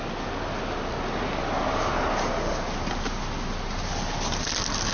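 Steady outdoor road-traffic and wind noise, with a vehicle passing about two seconds in. Near the end, a loud rustling and crinkling of plastic food wrappers and packaging being pulled out of a car's door pocket.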